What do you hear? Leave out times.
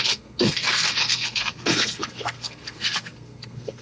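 Trading cards and a clear plastic card sleeve being handled by hand.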